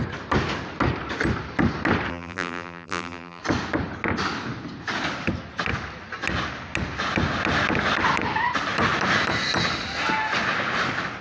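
Irregular sharp knocks and ringing taps of steel fixing and formwork work on a building site, several a second and unevenly spaced, over a steady background hum of site noise.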